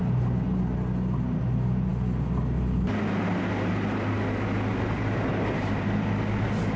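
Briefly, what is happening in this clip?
Inside a JR West Haruka limited express (281 series electric train) running at about 105 km/h: a steady rumble of wheels on rail and the hum of the car.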